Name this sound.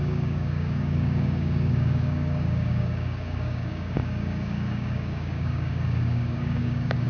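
motor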